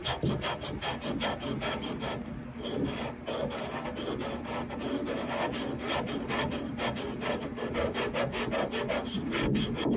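Sandpaper rubbing on an old finish on rosewood in quick, even back-and-forth strokes. It is 220-grit sticky-back paper on a hard, flat backing, levelling melted-in burn-in filler.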